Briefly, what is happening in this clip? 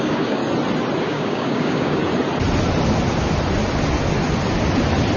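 Fast-flowing floodwater rushing, a loud steady noise.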